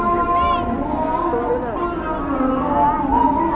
Hadj Ali Mosque, Mumbai, Maharashtra, Inde - Hadj Ali